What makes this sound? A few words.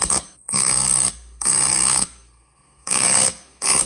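welding arc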